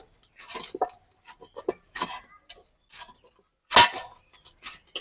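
Hands kneading maida dough in a stainless-steel bowl: scattered soft knocks and light clinks of the bowl, with one louder thump about four seconds in.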